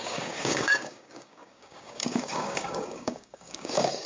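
A large sheet of decoupage paper, dampened on the back, is handled and laid onto a Mod Podge-coated cookbook binder cover, with paper rustling and light handling knocks, including a sharp click about a second in.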